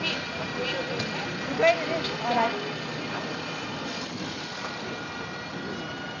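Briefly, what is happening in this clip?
Range Rover SUVs pulling away slowly one after another, engines running under a steady outdoor hum, with scattered voices.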